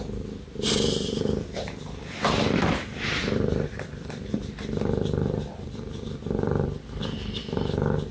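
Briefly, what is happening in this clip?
A cat purring softly and steadily while being scratched.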